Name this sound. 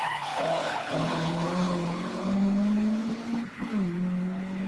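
rally car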